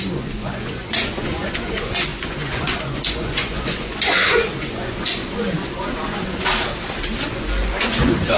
im straßenverkehrsamt, vormittags
project: : resonanzen - neanderland - social ambiences/ listen to the people - in & outdoor nearfield recordings